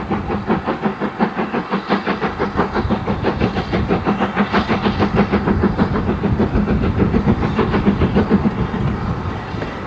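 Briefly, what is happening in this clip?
SR U Class 2-6-0 steam locomotive No. 31806 working a train, its exhaust beating in a steady rhythm and growing louder as it approaches.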